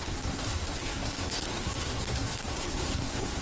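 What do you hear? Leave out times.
Light rain falling, with scattered drops ticking on leaves and surfaces over an even hiss and a low steady rumble underneath.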